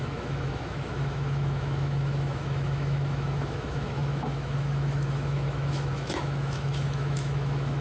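Aquarium pump running with a steady low hum over the hiss of the tank water. A few light clicks and taps come in the second half, the sharpest about two-thirds of the way through.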